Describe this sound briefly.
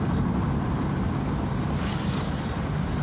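Steady engine and road noise heard inside a Daihatsu Ayla's cabin while driving, with several brief swells of passing traffic.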